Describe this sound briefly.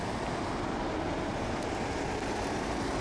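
Road traffic driving through snow on a road: a steady hiss of tyres in snow and slush that swells as the vehicles come closer.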